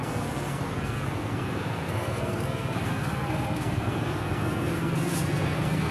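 Street traffic: motor vehicle engines running, a steady rumble, with one engine's hum growing louder about four and a half seconds in.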